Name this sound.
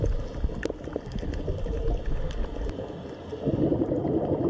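underwater ambience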